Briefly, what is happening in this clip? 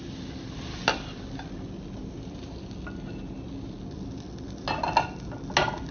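Liquid from chili sizzling and crackling in a hot skillet while a wooden spatula works an omelette in the pan.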